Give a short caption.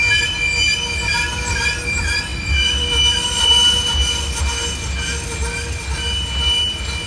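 Freight train cars rolling past with a low rumble and steady high-pitched wheel squeal.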